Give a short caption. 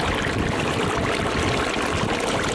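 Thick chicken curry bubbling and sizzling steadily in a large cooking pot, a crackling hiss as the masala cooks down. The oil separating out of the masala is the sign that the chicken is almost done.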